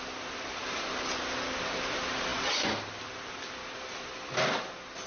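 Workshop handling noise from transmission parts and tools at a workbench: two short clunks a couple of seconds apart, the second louder, over a steady hiss.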